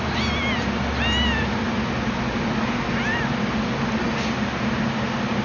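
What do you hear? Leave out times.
A kitten under two weeks old mewing.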